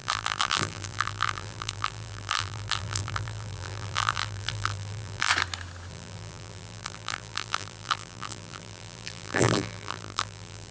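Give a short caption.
Plastic Rubik's cube being twisted by hand.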